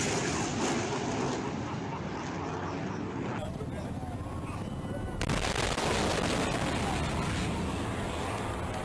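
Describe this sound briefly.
Fighter jets making low, fast passes: loud jet engine noise in several separate stretches, cut abruptly from one to the next.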